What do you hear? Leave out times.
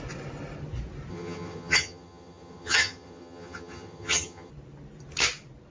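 Zippo Black Crackle windproof lighter's hinged metal lid flipped open and snapped shut by hand.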